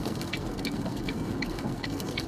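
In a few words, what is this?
turn signal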